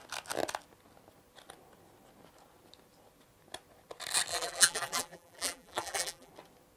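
Plastic clips scraping and rasping as they are slid onto the edges of a foam square: a short run of strokes right at the start and a longer run from about three and a half to six seconds in, with a few light clicks between.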